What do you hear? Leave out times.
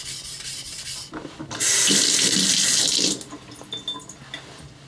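Yanagiba blade stroked back and forth on a small natural blue whetstone under light pressure, a fine steady rasping.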